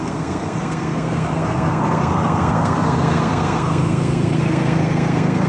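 A motor vehicle's engine running with a steady low hum, getting gradually louder.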